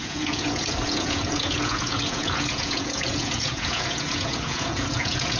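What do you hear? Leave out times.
Kitchen faucet running onto cooked black beans in a plastic colander and splashing into a stainless steel sink, with the beans being stirred by hand as they are rinsed until the water runs clear.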